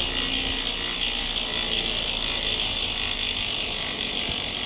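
Rear freehub ratchet of a carbon road bike clicking rapidly and steadily as the rear wheel spins freely, easing slightly toward the end.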